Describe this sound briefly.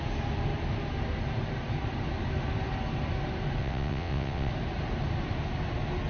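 Jet engines of an Airbus A380 running at taxi idle as the airliner taxis in: a steady rumble with faint steady tones over it.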